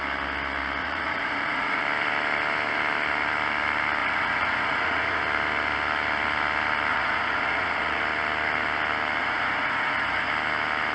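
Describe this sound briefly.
Paramotor engine and propeller running steadily in flight over a constant rushing hiss.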